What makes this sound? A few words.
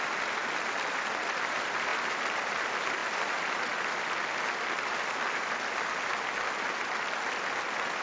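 audience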